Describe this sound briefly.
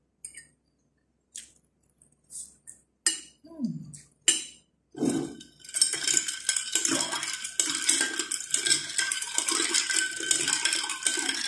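Metal spoon and fork clicking and scraping on a ceramic plate in scattered short strokes.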